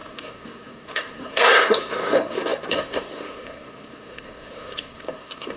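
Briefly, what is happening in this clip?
Metal change gears, nuts and washers being handled and fitted by hand onto a lathe's gear plate: scattered small metallic clicks and clinks.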